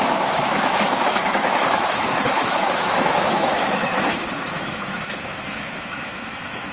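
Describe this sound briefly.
Diesel-electric locomotive and its passenger coaches passing through at speed: engine noise and the clatter of wheels over the rail joints.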